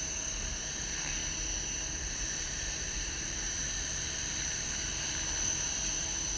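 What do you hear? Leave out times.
Align T-REX 600ESP electric RC helicopter hovering close by, with a steady high whine from its motor and spinning rotor.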